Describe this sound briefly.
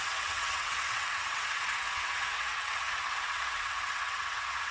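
Märklin H0 model trains running on metal track: a steady hiss of wheels rolling and electric motor whine.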